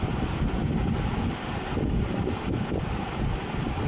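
Low, uneven rumble of air buffeting the microphone, fluctuating in strength, with little higher-pitched sound on top.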